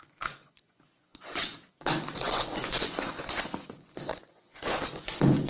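Plastic shrink wrap being torn and peeled off sealed trading card boxes, crinkling and crackling in two long stretches, one starting about two seconds in and one about five seconds in.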